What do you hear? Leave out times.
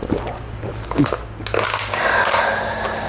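A man gulping water from a small plastic cup, swallowing again and again in quick clicks and gulps.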